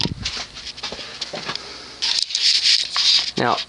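Beverly Hills Jubilee ceiling fan with a 153x16mm Halsey motor running at medium speed, a faint steady whoosh. A little over two seconds in there is a sharp click followed by about a second of rough, hissing noise.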